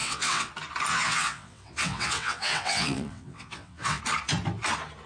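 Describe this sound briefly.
A cat meowing while things knock and clatter repeatedly around it as it climbs about in a kitchen cabinet.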